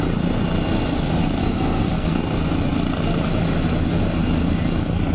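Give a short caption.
Helicopters' rotors and turbine engines running loud and steady as one helicopter comes down to land beside another on the ground, its downwash raising dust.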